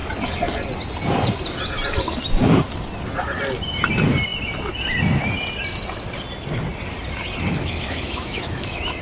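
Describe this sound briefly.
Many birds chirping and calling over one another in a steady chorus.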